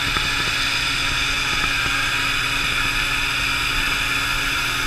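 Komo VR 825TG three-axis CNC router running, giving a steady whirring hum with an even hiss over it.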